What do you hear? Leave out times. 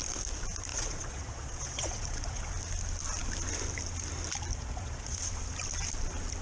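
Shallow stream running and trickling at the bank, with a few sharp clicks and small splashes as hands work through the grass and water at the edge.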